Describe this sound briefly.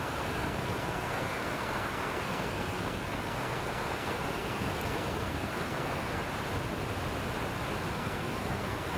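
Steady wind noise buffeting a motorcycle-mounted action camera's microphone at road speed, a dense rushing hiss with the ride's road and machine noise buried beneath it.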